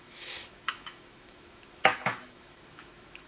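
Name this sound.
spoon and bowl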